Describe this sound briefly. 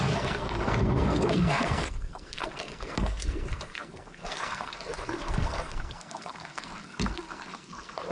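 Canoe being paddled on a calm creek.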